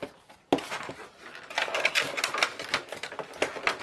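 Clear plastic packaging insert and cardboard box of a Funko Pop being handled and pulled apart: a rapid, irregular run of crackles and clicks that starts sharply about a second in.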